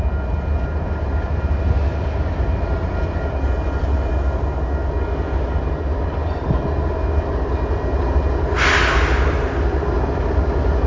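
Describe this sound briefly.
Canadian Pacific GE ES44AC diesel locomotives approaching and rolling past at low speed, their engine rumble growing steadily louder, while a level-crossing bell rings steadily.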